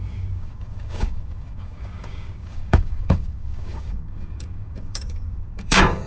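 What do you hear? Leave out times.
Gear and bedding being handled in a pickup's bed under a camper shell: rustling with a string of sharp clicks and metal knocks, among them locking pliers (vice grips) being handled.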